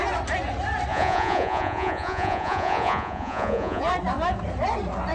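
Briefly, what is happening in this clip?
Several people talking loudly over one another in excited chatter, with no single voice clear.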